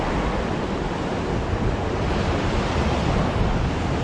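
Ocean swell surging and washing over a rock platform, a steady rush of surf, with wind buffeting the microphone.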